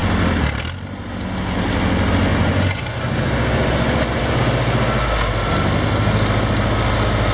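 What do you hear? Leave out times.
Ford 960 tractor's four-cylinder engine running steadily as the tractor drives. The note dips briefly a few times.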